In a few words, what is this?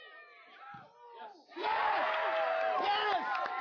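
crowd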